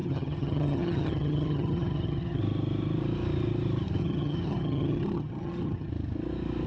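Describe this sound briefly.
Honda CRF230 trail bike's single-cylinder four-stroke engine running under load on a rough dirt trail, its revs rising and falling as the throttle is worked.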